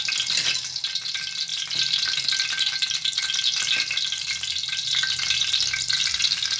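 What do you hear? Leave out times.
Hot oil sizzling steadily in a wok.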